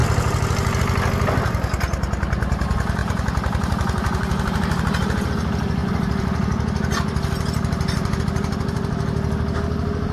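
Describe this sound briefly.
Small power-tiller diesel engine on a converted tractor running steadily.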